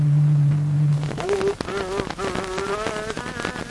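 A steady low buzzing drone, which stops about one and a half seconds in. Then a voice on a crackly early sound recording takes over, in short wavering held notes broken by clicks and surface noise.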